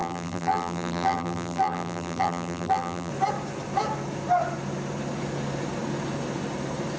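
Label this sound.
dog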